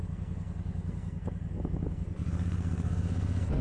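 Motorcycle engine idling with a steady, even pulse, then picking up as the bike moves off. Near the end, wind noise on the helmet-mounted microphone rises sharply.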